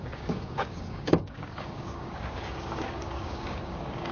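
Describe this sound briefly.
Hino 338 truck's driver door being opened: a couple of light clicks from the handle.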